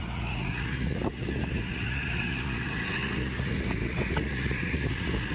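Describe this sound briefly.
Diesel engine of a Hydra pick-and-carry crane running steadily while it lifts and carries a rail, a low engine hum with a steady higher whine over it and a few faint clicks.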